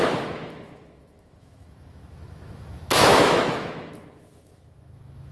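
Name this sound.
rifle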